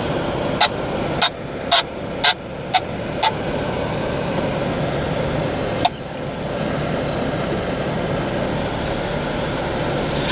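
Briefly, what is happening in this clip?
Off-road 4x4 engine running at low crawling speed over a rocky trail.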